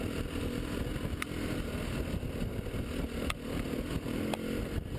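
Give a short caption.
Dirt bike engine running under way on a rough track, its pitch rising and falling with the throttle over a constant rushing noise.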